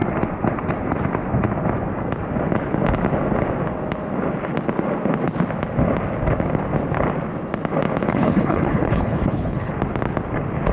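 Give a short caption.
Fireworks display going off.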